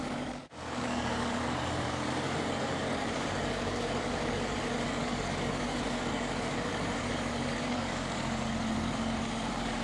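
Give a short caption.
Combilift multidirectional sideloader forklift's engine running steadily as the truck drives with a scrapped car raised on its forks.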